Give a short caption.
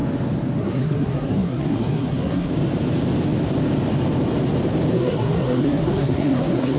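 Several diesel-electric freight locomotives approaching and passing, their engines running with a steady low drone.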